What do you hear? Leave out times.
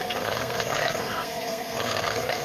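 Rackelhane, a male capercaillie × black grouse hybrid, displaying and calling: repeated hoarse calls and runs of rapid dry clicks over a steady lower sound.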